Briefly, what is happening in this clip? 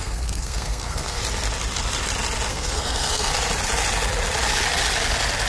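A 3D-printed RC truck running on an electric motor.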